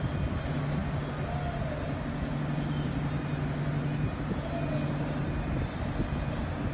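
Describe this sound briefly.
Engine of heavy construction machinery running steadily, a constant low hum under a wash of site noise.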